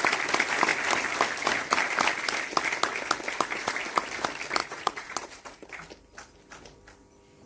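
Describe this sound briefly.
Audience applauding.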